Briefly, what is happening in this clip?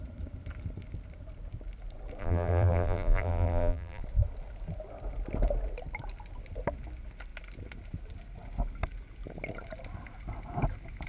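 Muffled underwater sound heard through a camera's waterproof housing as a freediver swims down to a rocky bottom: scattered clicks and taps over a low rumble of moving water.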